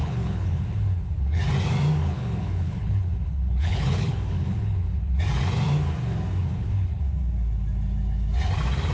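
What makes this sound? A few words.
car engine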